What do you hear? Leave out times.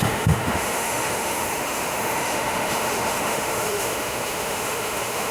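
Heavy rain falling steadily as an even hiss. A few sharp taps sound close by.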